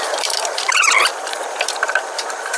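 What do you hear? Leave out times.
Metal plumbing strap being handled and fitted around a plastic drum in a wooden frame.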